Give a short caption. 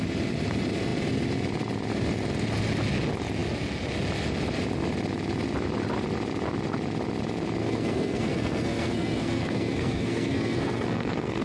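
Motorcycle engine running under way, heard from the bike itself with wind buffeting the microphone.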